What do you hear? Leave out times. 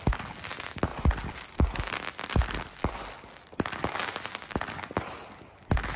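Alpha Male 16-shot 200 g consumer fireworks cake firing.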